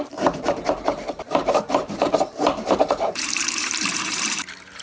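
Knife cutting red potatoes into thick fries on a cutting board, a quick series of chops. About three seconds in, this gives way to water running from a tap into a glass measuring cup for about a second and a half, then stopping.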